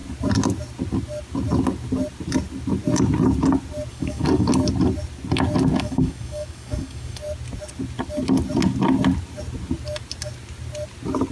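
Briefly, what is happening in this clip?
Baby white-tailed antelope squirrel gnawing on a hard rodent block, in irregular bouts of quick crunching and scraping clicks with short pauses between them.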